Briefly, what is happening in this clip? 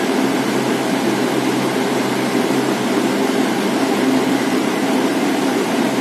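A steady mechanical hum with an even hiss over it, unchanging and without any distinct clicks or knocks.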